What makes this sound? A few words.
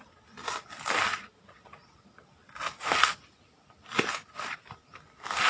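tamarind pod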